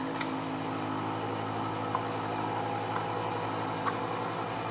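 Electric can opener switching on and running steadily, its motor humming as it turns the can and cuts around the lid.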